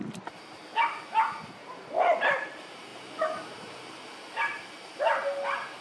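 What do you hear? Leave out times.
A dog barking repeatedly, a dozen or so short barks at irregular intervals, some drawn out into a brief held yelp.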